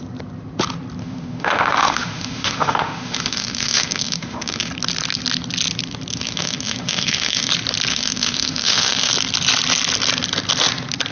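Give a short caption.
Crinkly patterned toy wrappers being torn open and unwrapped by hand, crackling and crinkling in two long stretches with a quieter pause in between.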